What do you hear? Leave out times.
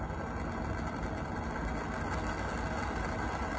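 Prestolite air-acetylene torch flame hissing steadily, growing louder throughout as the acetylene regulator is turned up and more gas pressure feeds the torch.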